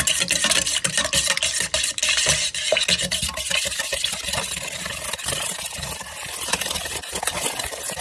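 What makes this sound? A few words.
spoon stirring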